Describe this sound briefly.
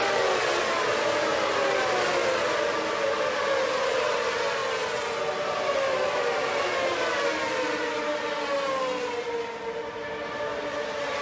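A pack of 1000cc World Superbike racing motorcycles at high revs on the main straight, several engine notes overlapping and falling gradually in pitch as the bikes pass.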